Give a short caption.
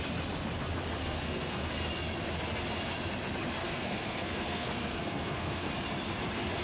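Freight cars of a long mixed freight train rolling past close by: a steady, loud rumble of steel wheels on rail with clickety-clack over the rail joints, and a faint high wheel squeal at times.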